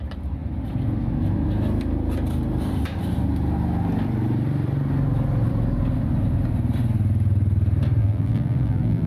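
An engine running with a wavering low hum that grows louder through the second half, with a few light clicks over it.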